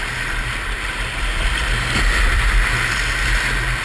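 Steady rush of moving river water, swelling briefly about two seconds in.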